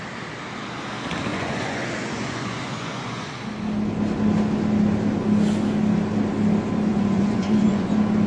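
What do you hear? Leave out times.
Tatra T4D tram running.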